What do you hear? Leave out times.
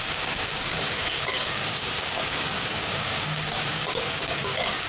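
Wet ginger-cumin paste frying in hot oil in a metal kadai: a loud sizzle that slowly dies down.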